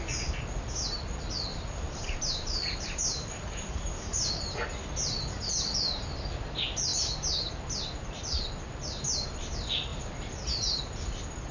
Under the tree, Hot weather, Birdsong, Traffic Sound
Zoom H6 MS mic+ Rode NT4